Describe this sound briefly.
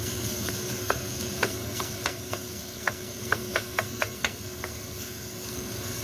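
Wooden spatula stirring minced meat and onions in a frying pan, knocking against the pan now and then.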